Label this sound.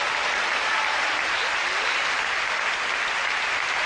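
audience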